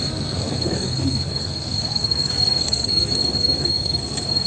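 Insects trilling on one steady, unbroken high-pitched note.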